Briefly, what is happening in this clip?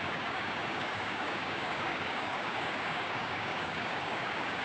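Heavy rain falling steadily, an even hiss heard from inside a hut.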